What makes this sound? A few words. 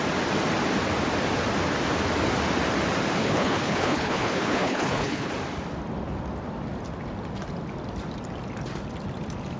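stream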